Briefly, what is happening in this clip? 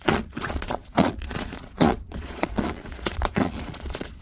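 Hands squishing and stretching a thick, juicy jelly slime, with a quick irregular run of sticky pops and crackles as trapped air bubbles burst.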